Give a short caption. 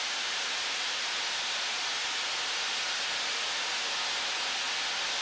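JAGM dual-thrust solid rocket motor firing on a static test stand.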